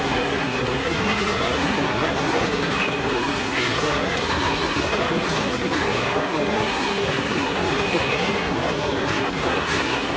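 VHGF grain hopper wagons of a freight train rolling past, a steady rumble and clatter of steel wheels on the rails, with a couple of faint brief wheel squeals.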